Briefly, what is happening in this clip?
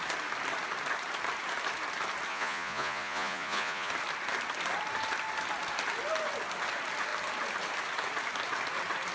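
Concert-hall audience applauding steadily and densely.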